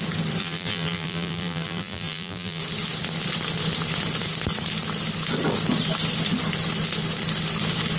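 Pieces of raw oxtail frying in hot oil in a karahi: a steady sizzle with fine crackling and spitting of the oil, and one sharp click about four and a half seconds in.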